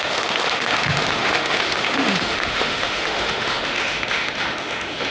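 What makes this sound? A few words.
applause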